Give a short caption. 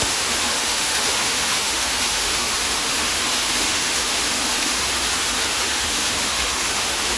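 Shallow brook babbling over small rock cascades.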